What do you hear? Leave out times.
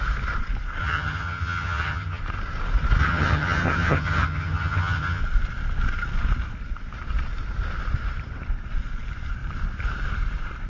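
Wind buffeting the microphone of a body-mounted action camera with a low, fluttering rumble, while skis hiss steadily over firm groomed snow during a downhill run.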